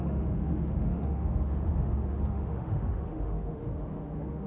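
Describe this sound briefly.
A boat engine running steadily.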